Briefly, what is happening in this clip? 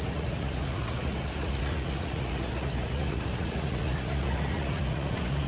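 Distant jet airliner engines running as aircraft taxi, a steady low rumble with a constant hum and a faint whine above it.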